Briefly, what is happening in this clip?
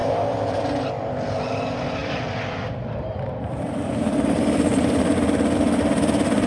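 Drag-racing car engines at high revs: a pair running down the track.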